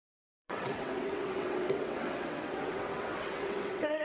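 The recording cuts in suddenly just under a second in: a loud, steady noise of electric fans in the hall, with a few faint steady tones underneath.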